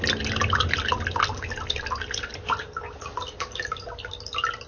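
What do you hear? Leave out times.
Small tabletop waterfall running: water trickling and dripping over stacked black slate into a shallow pool, a soft, irregular patter of small splashes.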